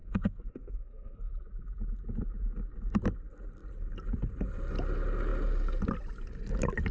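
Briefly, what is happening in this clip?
Sea water splashing and slopping around a camera held at the surface in choppy water, with a boat's engine running low as the boat comes alongside the diver.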